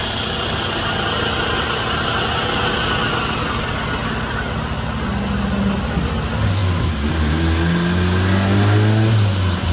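Turbocharged Lancer's 4G15 MIVEC four-cylinder engine running steadily, then from about two-thirds of the way in accelerating hard, its pitch climbing, with a high whistle rising and falling above it. Near the end the engine note dips briefly and climbs again.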